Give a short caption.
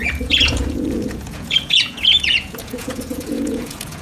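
A flock of budgerigars chirping and chattering, short high chirps coming thick and fast, with wings fluttering now and then.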